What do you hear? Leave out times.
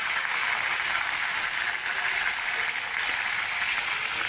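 Pieces of fish deep-frying in hot oil in a kadhai, a steady sizzle throughout.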